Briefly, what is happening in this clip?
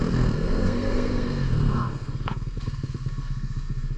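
Dirt bike engines revving, pitch rising and falling repeatedly.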